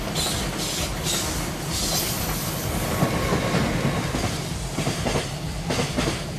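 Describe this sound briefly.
Container freight train rolling past close by, its wagon wheels clacking in a rapid repeating rhythm over the rail joints under a steady rumble.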